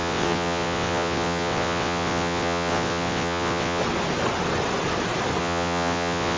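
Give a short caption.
Steady, even noise hiss with no tune, beat or clear speech: the background layer of a subliminal audio track, under which voiced affirmations are laid.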